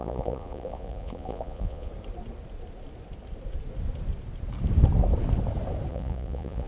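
Scuba regulator exhaust bubbles heard underwater through the camera housing: a bubbly, gurgling burst at the start and another about four and a half seconds in, the rhythm of a diver's breathing, with a low rumble of water noise between.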